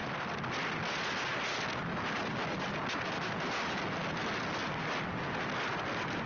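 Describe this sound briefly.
Strong, steady wind rush buffeting the microphone of a motorcycle riding fast on an open highway, with the bike's running engine underneath.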